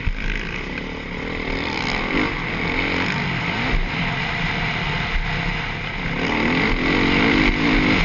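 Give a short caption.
Motocross bike engine heard from on board, revving up hard and dropping back again and again as the rider accelerates out of corners and shifts, with wind noise over it.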